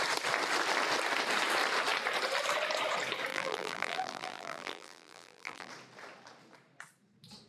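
Audience applauding, loud for about five seconds, then fading out into a few scattered claps.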